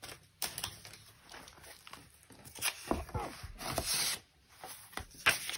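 Paper rustling and soft taps as the pages of a thick handmade journal are turned and a cut paper pocket is handled. The rustles come in short, scattered bits, with a longer one about three to four seconds in.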